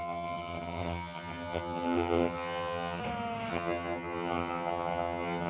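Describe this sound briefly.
Emergency vehicle sirens on arrival.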